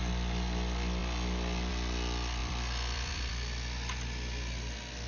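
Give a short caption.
Blue Streak straight-knife fabric cutting machine running, its electric motor driving the reciprocating blade through a stack of fabric layers. The low hum is loud and steady over a hiss.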